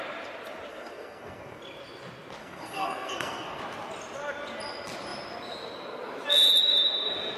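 Players' shouts and ball kicks echoing in a large sports hall during an indoor football game, then a referee's whistle blast, steady and high, about six and a half seconds in, the loudest sound here, stopping play.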